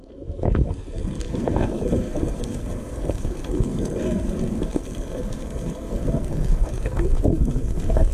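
Crinkling, crackling underwater sound of manta rays feeding on plankton, heard through a submerged camera as a dense run of small irregular clicks. It comes in about half a second in and grows louder near the end.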